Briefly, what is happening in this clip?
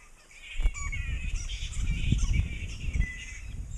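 A roosting flying-fox colony, many bats squabbling at once in short, high, overlapping calls.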